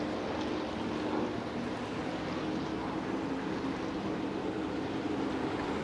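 Engines of a pack of Groundpounders race cars running steadily at low speed behind the pace car, a continuous blended drone with no single car standing out.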